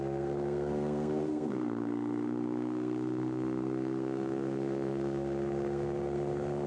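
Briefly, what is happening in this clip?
Honda Grom's 125 cc single-cylinder four-stroke engine at full throttle on track.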